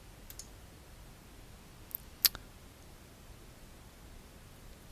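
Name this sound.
computer mouse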